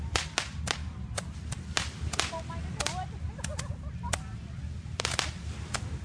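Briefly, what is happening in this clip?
Small fireworks going off overhead.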